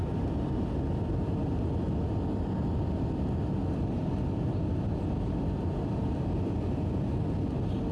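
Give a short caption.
Steady cabin noise of an Airbus A319 airliner descending on approach, heard from a window seat over the wing: an even rush of engine and airflow noise with a faint steady whine.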